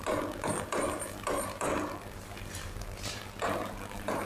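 Chalk writing on a blackboard: faint, irregular taps and short scratching strokes as letters are written.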